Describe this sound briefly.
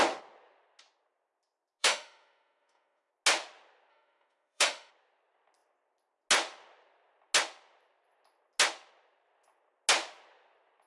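Smith & Wesson Shield 9mm pistol fired in slow, deliberate single shots.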